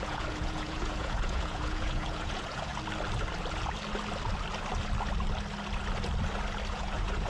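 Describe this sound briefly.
Shallow stream trickling over stones, with the splashing of hands dipping into the water.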